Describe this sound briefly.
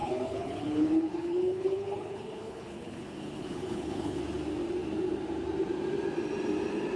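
London Underground 1996 Tube Stock train pulling out of a station.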